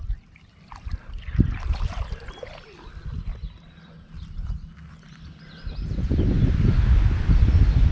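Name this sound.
wind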